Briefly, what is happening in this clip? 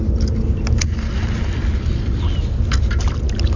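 Scattered sharp clicks and taps from fishing tackle being handled as a lure is rigged and a baitcasting rod and reel is cast.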